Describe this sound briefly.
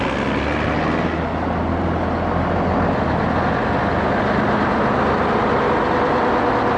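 Heavy vintage recovery truck's engine running loudly as the lorry drives slowly past close by, swelling as it comes nearest.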